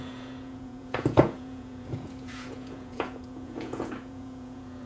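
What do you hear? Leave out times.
Hard plastic halves of a power-supply brick's split case and hand tools clacking and knocking on a workbench as the case is pulled apart and set down, a string of irregular sharp knocks. A faint steady hum runs underneath.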